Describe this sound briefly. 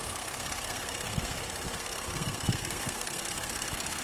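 A 2013 Ford F-150's 3.5-litre EcoBoost twin-turbo V6 idling steadily, with a few short low thumps.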